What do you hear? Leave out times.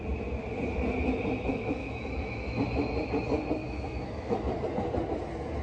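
Yamanote Line E235-series electric train pulling away.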